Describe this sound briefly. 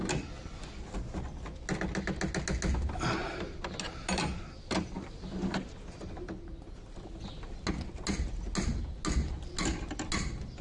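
Steel open-end wrenches clinking and clicking against each other and the brass flare nut on the copper refrigerant line of a split air-conditioner indoor unit, in scattered metallic taps.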